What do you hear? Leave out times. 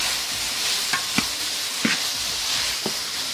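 Food sizzling in hot oil in a pan, a steady frying hiss with scattered sharp knocks of a utensil against the pan as it is stirred.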